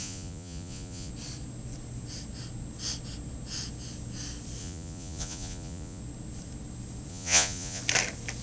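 A baby's breathing and small gasps with soft clicks and rustles, over a low steady hum. Two short, louder breathy sounds come near the end, the second one the loudest.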